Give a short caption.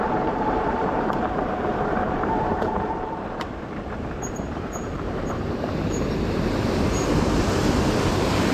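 Electric bike riding on a gravel towpath: a steady motor whine over tyre and wind noise.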